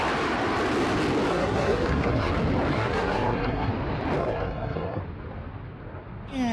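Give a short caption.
Eurofighter Typhoon fighter jet flying past with its twin afterburners lit: a loud jet roar.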